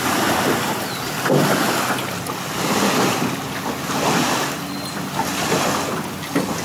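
Lakeside water and wind noise: water moving, with gusts of wind on the microphone swelling and fading several times. A sharp thump comes about a second in, and a faint steady hum sits underneath in the second half.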